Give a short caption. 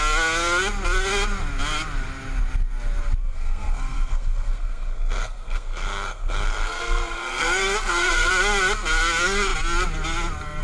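KTM 65 SX two-stroke single-cylinder engine revving hard as the dirt bike is ridden, its pitch rising and falling over and over with each throttle opening and gear change.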